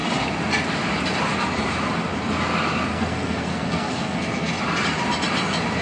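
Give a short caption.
Freight train of black tank cars rolling past, a steady rumble of steel wheels on rail.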